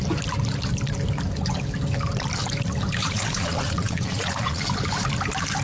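Water trickling and splashing, many small drips and splashes over a steady low rumble.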